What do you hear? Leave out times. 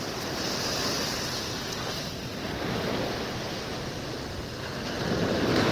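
Sea surf washing up a sandy beach, a steady rush that swells and fades several times as waves run in and draw back.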